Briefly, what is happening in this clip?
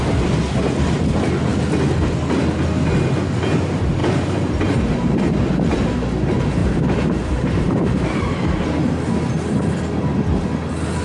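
Freight train's cars rolling past close by.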